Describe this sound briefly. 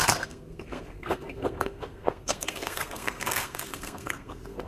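Close-miked eating: biting into and chewing a raw green chili and soft fried bread, with crisp crunches and wet mouth clicks.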